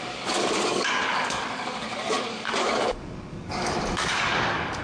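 Baseball batting practice in a netted cage: a wooden bat hitting balls, heard as several sharp cracks and rushes of noise about a second apart.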